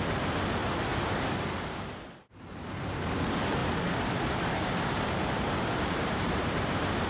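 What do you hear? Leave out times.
Shinkansen bullet trains passing at speed.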